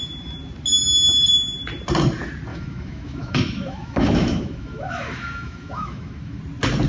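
Gym interval timer beeping the start of a countdown: a short beep, then a longer start beep about half a second in. Then four heavy thuds, the loudest a little past three and a half seconds in, as a plate-loaded barbell is set down onto wooden plyo boxes.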